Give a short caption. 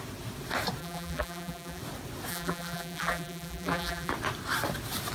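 Two cats playing with a fabric kicker toy: faint scattered clicks, scratches and rustles as they paw, kick and bite it on a tiled floor, in quick clusters with quieter gaps between.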